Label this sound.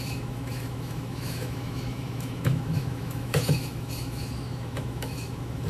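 wire handling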